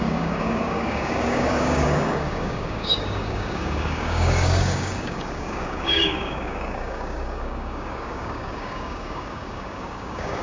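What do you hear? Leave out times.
Road traffic.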